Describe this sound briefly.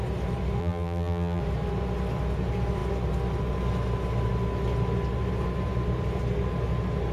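Diesel engine of a purse-seine fishing vessel running steadily as the ship moves slowly under way: a deep, even drone with a faint steady whine above it.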